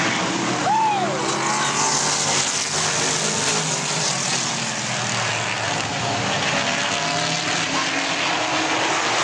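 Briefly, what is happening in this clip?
Super late model stock cars racing around an oval, their V8 engines running hard in a steady din. The engine pitch rises and falls in slow sweeps as the cars accelerate down the straights and lift for the turns.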